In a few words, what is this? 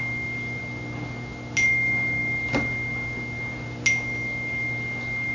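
chime tone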